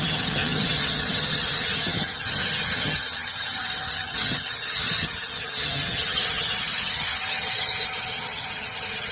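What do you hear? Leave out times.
Angle grinder with an abrasive cutoff disc cutting into a steel workpiece held in a vise.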